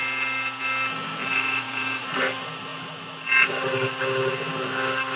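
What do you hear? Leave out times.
CNC router engraving lettering into a red oak block with a small cone-shaped bit.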